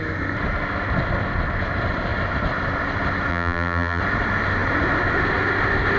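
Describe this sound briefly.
Motorcycle engine heard from on the bike, accelerating through the gears.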